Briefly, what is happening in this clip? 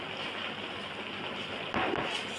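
Spaghetti and minced meat sizzling steadily in a wok.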